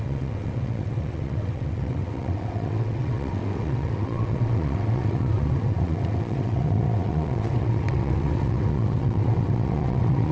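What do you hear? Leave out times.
Cummins ISL9 inline-six diesel of a NABI 40-foot transit bus, heard from on board.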